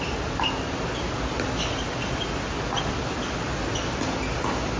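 Pickleball rally: a composite paddle hitting a hard plastic pickleball about five times, each hit a short sharp pop at uneven intervals, over a steady background hiss.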